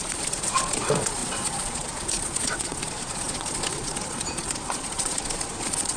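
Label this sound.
ambience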